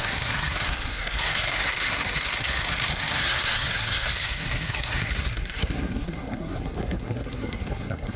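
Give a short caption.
Prototype snowmobile's 13 hp four-stroke engine running under load through deep snow, its pitch rising and falling as the throttle changes.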